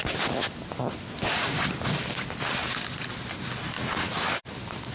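Handling noise: rustling and scattered sharp little clicks as in-ear earbuds and their cord are picked up and fiddled with on a bed sheet.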